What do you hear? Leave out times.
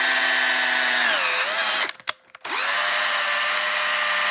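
Electric drill with a 3/16-inch plastic-cutting bit boring a hole through an acrylic sheet. It runs in three spells.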